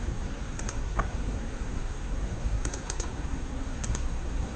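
Computer mouse clicking: a single click about a second in, a quick run of three clicks around three seconds, and one more about four seconds in.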